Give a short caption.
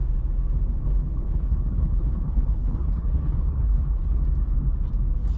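Car driving along a road, a steady deep rumble of engine and tyres.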